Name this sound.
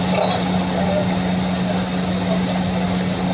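ambient noise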